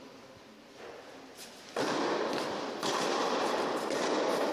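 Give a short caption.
Tennis ball struck hard with a racket on a serve.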